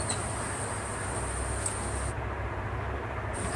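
Steady low rumble of an airliner cabin, with a brief high chirp about a quarter of half a second in.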